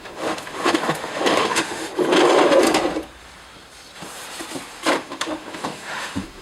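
Pages of a small book being flipped and riffled quickly, a rapid papery fluttering for about three seconds, then softer rustles and a few light clicks as the book is handled.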